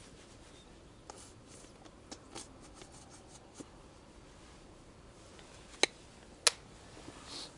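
Small handling sounds of objects in someone's hands: light scattered clicks and rustles, with two sharp clicks about five and a half and six seconds in, then a short rustle and one more click.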